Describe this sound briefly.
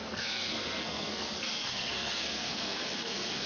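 Extrusion blow molding machine running: a steady mechanical hum under continuous hissing.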